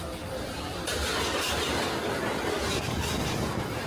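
Tokyo Metro Marunouchi Line subway train running along an underground platform. The rumble of the train and the clatter of its wheels on the rails swell from about a second in and carry on with repeated clacks.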